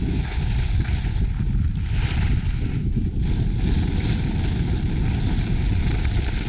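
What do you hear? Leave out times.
Wind buffeting a GoPro Hero 5 Black's microphone at skiing speed, a heavy rumble.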